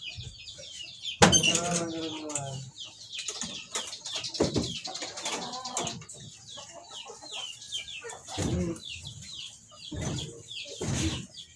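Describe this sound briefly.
Chickens clucking.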